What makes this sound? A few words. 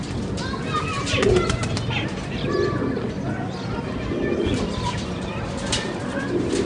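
pigeon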